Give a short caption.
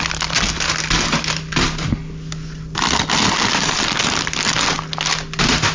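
Plastic snack and chip bags crinkling in repeated bursts as they are rummaged through and handled in a cardboard box, with a steady low hum underneath.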